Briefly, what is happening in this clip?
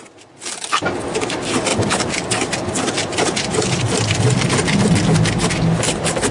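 Masking tape being peeled and pulled off a guitar's maple fretboard after fret polishing.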